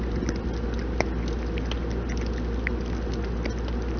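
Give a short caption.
Cats crunching and chewing dry kibble from a bowl, close up.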